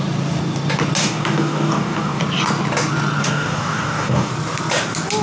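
Scattered light clicks and taps as multimeter test leads are handled, over a steady low hum.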